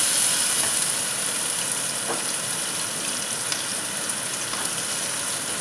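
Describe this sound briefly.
Sliced onions with garlic, chili and ginger sizzling steadily in a nonstick frying pan as they are stirred and scraped with a plastic spatula, with a few light clicks of the spatula against the pan.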